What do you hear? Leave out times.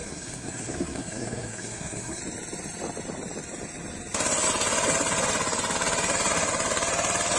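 VST Shakti 130 DI power tiller's single-cylinder diesel engine running steadily under load while its rotary tiller blades churn through dry, cloddy soil.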